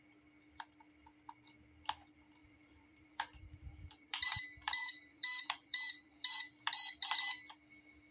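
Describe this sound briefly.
A few light clicks of buttons and sticks on a toy drone's remote controller.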